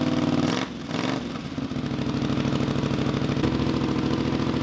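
Honda CX V-twin motorcycle engine running through a short wrapped exhaust: held a little above idle, the throttle is let off about a second in, the revs dip and it settles into a steady idle.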